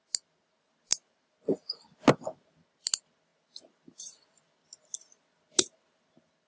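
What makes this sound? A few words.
ticking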